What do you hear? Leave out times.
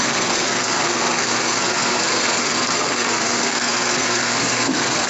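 Film projector running with a steady whir and a faint hum after the film's soundtrack has ended.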